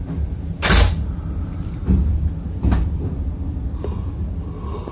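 A loud bang about a second in, then two lighter knocks, over a low steady rumble.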